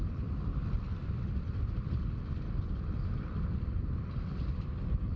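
John Deere 7810 tractor's six-cylinder diesel running steadily under load while pulling a spring-tine cultivator through the soil, a deep continuous rumble.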